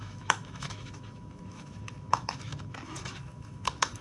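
Hands handling a cardboard display box: low rubbing and rustling of card, with three sharp clicks, about half a second in, a little past the middle, and near the end.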